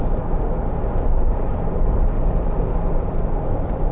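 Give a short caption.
Cabin noise inside a 2009 Jeep Wrangler 2.8 CRD turbodiesel on the move: a steady low rumble of road, wind and engine.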